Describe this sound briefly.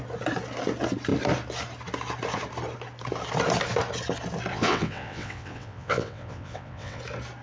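Unboxing handling noise.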